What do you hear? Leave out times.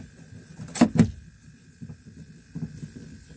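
A metal screwdriver prying plastic fittings out of a refrigerator's plastic inner liner.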